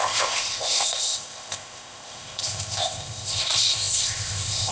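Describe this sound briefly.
Pages of a Mythographic Wild Summer adult coloring book being turned and smoothed down by hand: paper swishing and rustling in repeated bursts, with a faint steady low hum underneath.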